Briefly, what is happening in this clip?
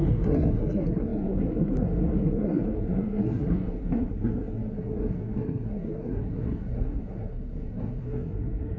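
Running sound inside a Kintetsu electric train fitted with GTO-thyristor inverters: a dense, steady low rumble with a constant hum held throughout.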